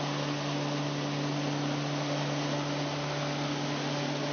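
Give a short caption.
Hovercraft lift and thrust fans, driven by brushless DC motors, running steadily: a loud, even whir of rushing air over a constant low hum.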